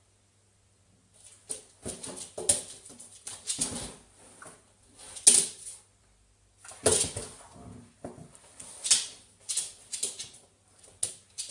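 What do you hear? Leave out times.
A dog whines briefly with falling pitch. After a short pause come many irregular scratching and scuffing strokes as the dog paws and digs at its cushion bed and drags it across the floor.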